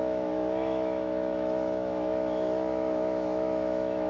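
Motorized sprayer running steadily while spraying, its motor humming at one even pitch.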